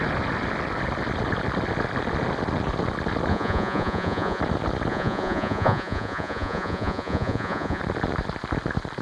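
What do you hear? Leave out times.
Frying sizzle.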